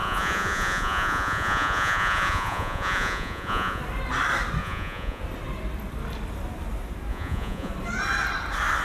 Place dAusterlitz, Strasbourg, Frankreich - evening ambiance
evening atmosphere at lockdown. ravens and playing children. cars now and then.
sennheiser AMBEO smart headset